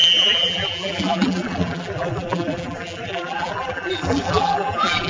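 A referee's whistle blows one long steady blast that stops about a second in, followed by rubber dodgeballs bouncing on a gym floor among players' voices.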